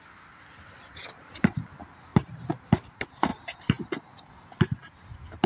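A football being played on dry dirt: a string of irregular, sharp taps and thuds that starts about a second in after a quiet moment.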